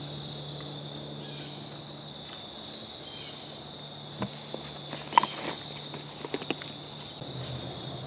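A steady high drone of insects in the woods, with a few sharp clicks and crackles between about four and a half and six and a half seconds in.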